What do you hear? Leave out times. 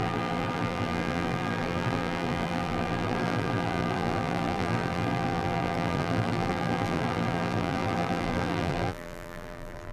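Tractor engine running under load pulling an International 1490 haybine through standing hay: a steady mechanical drone with several steady whining tones from the running machinery.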